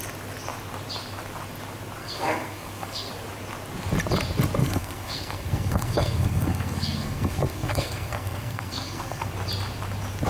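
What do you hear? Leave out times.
A rabbit chewing raw cauliflower close to the microphone: bursts of rapid, crisp crunching bites separated by short pauses.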